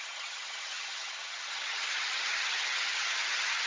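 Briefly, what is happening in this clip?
Sea surf washing onto a sandy beach as a steady hiss of water, with no separate wave crashes standing out.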